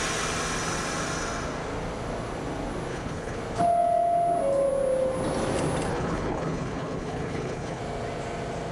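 New York City subway train's two-note descending door chime sounds about three and a half seconds in, signalling that the doors are closing, over the steady hum of the standing train's motors and ventilation.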